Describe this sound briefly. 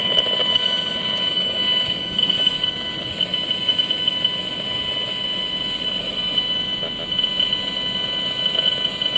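The audio output of a Gigahertz Solutions HFE-35C RF analyser, a steady high-pitched buzzing tone with crackle underneath as it picks up pulsed microwave signals. The louder the noise, the stronger the radiation: here it reads above 1,000 on the 2,000 range, near smart meters and antennas.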